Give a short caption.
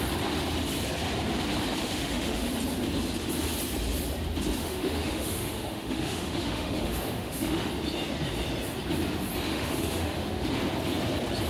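Union Pacific freight train of autorack cars rolling past close by: a steady rumble and rattle of steel wheels on the rails, with sharp clicks.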